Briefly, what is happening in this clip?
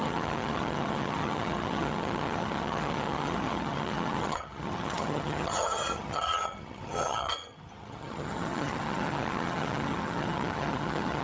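Small metal parts of a router fence kit clinking and knocking in bunches as they are handled and fitted together, between long stretches of a steady rushing noise.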